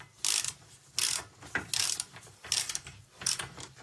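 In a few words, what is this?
ratchet wrench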